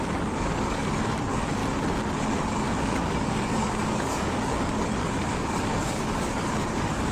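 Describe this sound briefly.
Express passenger train running at speed, heard from the open doorway of a coach: a loud, steady din of wheels on rails and rushing air, with no let-up.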